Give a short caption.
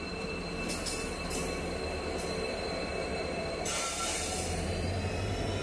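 Pair of WDG4D diesel locomotives, each with a 16-cylinder two-stroke engine, passing close by at the platform: a deep engine rumble that grows louder, a steady high-pitched squeal, and a few clacks.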